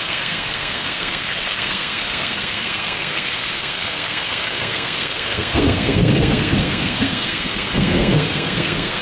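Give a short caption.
Steady rain falling through a thunderstorm.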